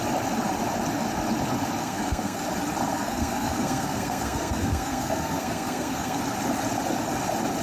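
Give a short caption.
Steady rush of flowing canal water, an even noise without pitch.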